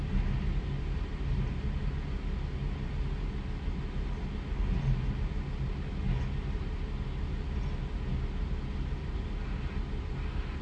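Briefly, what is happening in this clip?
Heavy diesel earthmoving equipment running steadily under load, a continuous low engine drone, with scattered brief knocks as rock is pushed.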